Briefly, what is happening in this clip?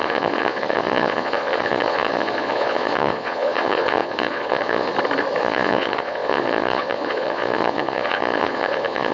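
A Plarail battery-powered toy train's motor and gears whirring steadily as its wheels rattle along plastic track, with occasional sharper clicks.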